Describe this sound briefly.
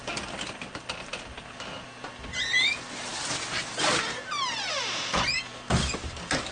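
Hinged wooden doors creaking and knocking: scattered knocks and thuds.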